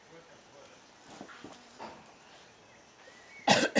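A person coughs loudly twice near the end, after a little faint talk in the background.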